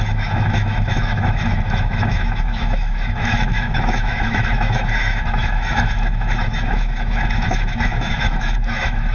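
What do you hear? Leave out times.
Polaris RZR side-by-side's engine running on board while driving a rough dirt trail.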